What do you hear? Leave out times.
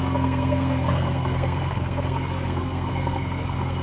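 Engine sounds running steadily in three abruptly cut segments.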